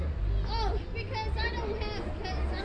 USA, Texas, Austin, Austin Country Flea Market, Flea Market, redneck, Tutti frutti, Guitarist, Binaural
TX, USA, 13 November 2011, ~17:00